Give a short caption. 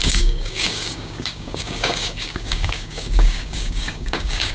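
Facit C1-13 mechanical calculator's mechanism clattering as it is worked over and over.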